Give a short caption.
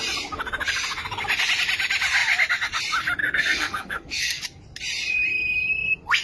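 Lyrebird singing a varied mimicry medley: several short whistled notes sliding up and down.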